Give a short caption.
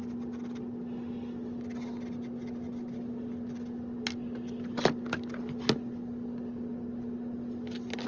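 A steady low hum runs throughout, with a few light scrapes and sharp taps as a sheet of rubber heel top-lift material and the shoe are shifted on the workbench.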